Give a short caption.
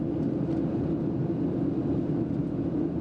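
Steady drone of a Boeing 737-700's CFM56-7B turbofan engines and rushing airflow, heard inside the cabin during the climb after takeoff. It is a low, even roar with a faint steady hum above it.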